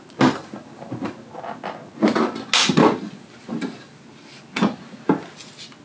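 Hard plastic clicks and knocks as a battery is unlatched and lifted out of its mount on a robot rover's plastic deck. The sharpest cluster of knocks comes about halfway through.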